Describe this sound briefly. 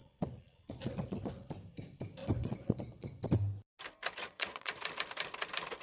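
Caged lovebirds making shrill, high, chattering calls in short bursts.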